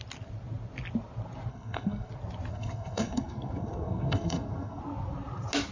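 Plastic water bottle and stainless steel bowl of dry kibble being handled as water is poured onto the kibble: scattered light clicks, with a sharp click about two and a half seconds in and a louder one near the end.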